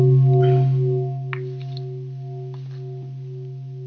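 A struck bell ringing on after the strike: a deep hum with several higher overtones, fading over the first two seconds and then lingering faintly.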